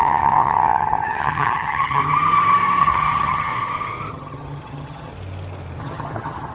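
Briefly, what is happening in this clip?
American muscle car drifting, its tyres screeching in three long squeals over the engine's low rumble.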